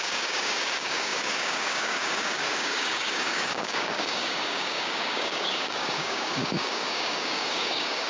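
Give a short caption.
Steady rush of stream water running over rocks into a river pool.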